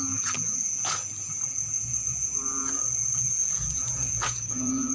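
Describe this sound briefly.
Night insects trilling steadily on one high note.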